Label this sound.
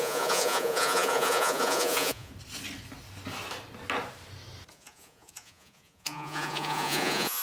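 band saw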